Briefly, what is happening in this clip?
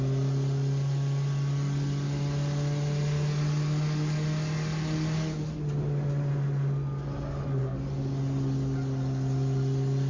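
Race car engine heard from inside the stripped cockpit, running hard under load, with wind and tyre noise.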